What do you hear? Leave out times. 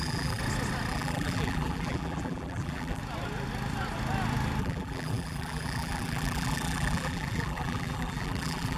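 An engine running steadily, with several people talking over it.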